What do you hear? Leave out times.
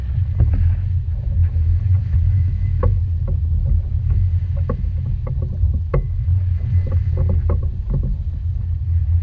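Sound aboard a small outboard-powered fishing boat: a steady low rumble with scattered light knocks and clicks.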